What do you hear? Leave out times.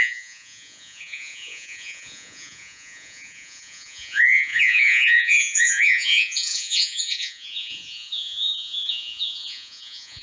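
Birdsong.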